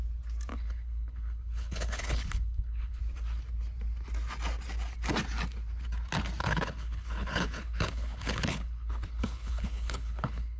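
Tape on a cardboard shipping box being slit and torn open, then the cardboard flaps scraping and rustling as they are pulled apart. Irregular scrapes and tearing, with several sharp clicks and knocks, the loudest about five, six and eight seconds in.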